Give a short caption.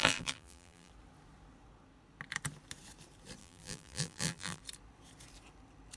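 Small metal tools and parts handled at a workbench: irregular clicks and light clatter in short clusters with pauses between.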